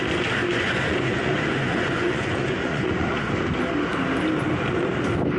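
Steady running noise heard from inside a moving road vehicle with its window open: the engine running under the rush of wind, with a few faint clicks and rattles.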